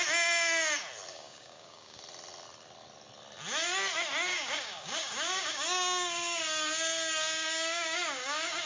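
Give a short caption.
Husqvarna 390 XP two-stroke chainsaw bucking logs: three cuts at high revs, the engine pitch dipping and wavering as the chain works through the wood, with quieter gaps between them.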